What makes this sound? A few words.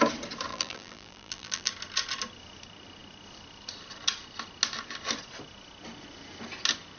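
handling noise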